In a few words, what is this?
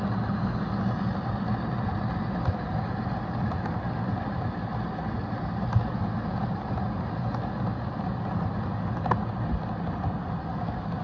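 model train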